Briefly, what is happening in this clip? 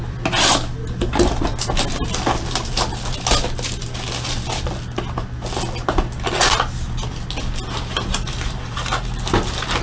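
Hands tearing open a sealed cardboard trading-card box and handling its packaging: continual rustling, scraping and tearing, with a few sharper clicks.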